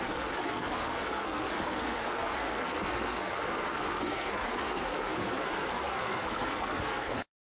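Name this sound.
pool fountain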